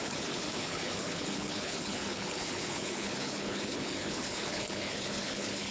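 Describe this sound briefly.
Spring roll wrapper sheet machine running.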